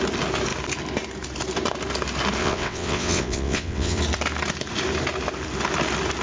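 Blocks of reformed gym chalk crushed and crumbled between the fingers: a dense, irregular run of crunches and crackles as the chalk breaks and falls to powder.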